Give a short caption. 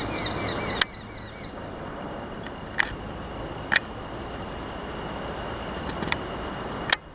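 Eurasian hobby nestlings begging.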